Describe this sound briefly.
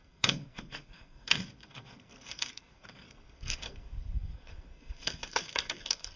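Cured fibreglass cracking and snapping as a screwdriver pries a laid-up half boat hull free of its form. The sharp clicks and cracks come in scattered runs.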